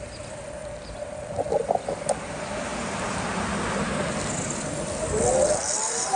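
City street traffic: a vehicle passes, its noise swelling about halfway through, followed near the end by a rising whine as another vehicle pulls away.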